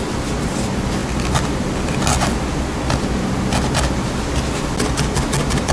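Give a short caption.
A felting needle stabbing quickly into brown wool on a burlap-covered pad.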